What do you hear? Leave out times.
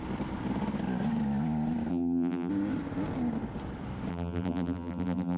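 KTM Freeride 250 dirt bike engine running at a steady, even pitch.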